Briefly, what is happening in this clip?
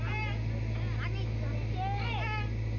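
A JCB backhoe loader's diesel engine running steadily with a low hum, while several people call out over it.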